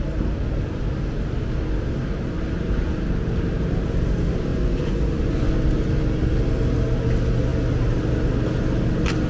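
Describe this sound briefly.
Street traffic: a motor vehicle's engine running steadily, growing gradually louder, with a few sharp clacks.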